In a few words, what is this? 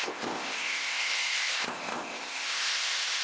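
fireworks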